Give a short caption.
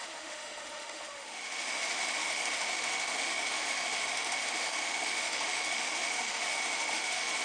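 Frister + Rossmann 1080 electric sewing machine running at a steady speed, stitching zigzag and decorative stitches through fabric, with a steady high whine.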